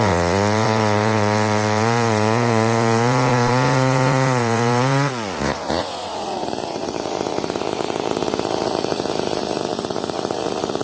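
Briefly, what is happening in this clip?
McCulloch 10-10 Automatic two-stroke chainsaw at full throttle cutting through a log, its pitch wavering under load.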